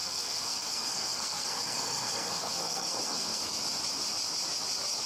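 A chorus of cicadas: a steady, high-pitched shrill buzz that cuts off abruptly near the end.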